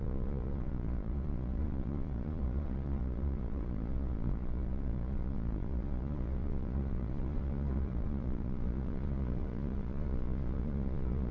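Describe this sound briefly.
BMW 340d's 3.0-litre twin-turbo straight-six diesel accelerating hard, heard from inside the cabin.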